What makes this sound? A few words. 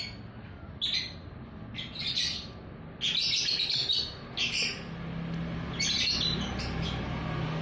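lovebird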